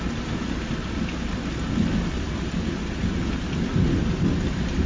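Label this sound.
thunderstorm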